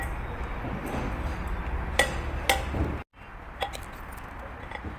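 Cut-glass chandelier bowl clinking against the metal frame as it is fitted by hand: a few light clicks, with two sharp clinks about two seconds in, half a second apart, each ringing briefly.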